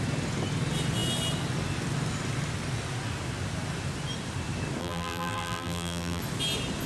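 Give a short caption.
Dense city traffic of motorbikes and cars, engines running in a steady din.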